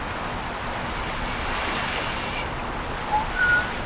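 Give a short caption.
A steady rushing noise.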